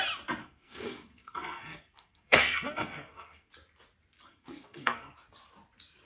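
An older woman coughing several times in short, sudden bursts, the loudest nearly two and a half seconds in, as she chokes on spicy fire-chicken fried rice.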